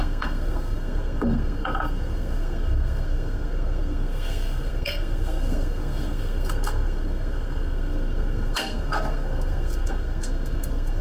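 Scattered light metallic clicks and clinks as the wheelchair's front caster fork parts are handled and fitted into the steel caster housing, over a steady low hum.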